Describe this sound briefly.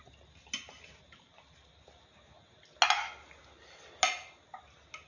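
A metal spoon and fork scraping and clinking against a ceramic plate as the last noodles are gathered up. The clinks and scrapes come in irregular clusters with quieter pauses between.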